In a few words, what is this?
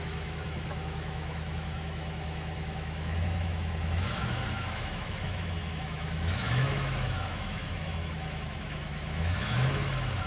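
car engine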